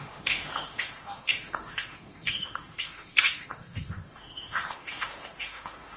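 Natural ambience of insects and birds: a steady high-pitched insect drone, with a bird repeating a short rising-and-falling call about once a second among other quick chirps.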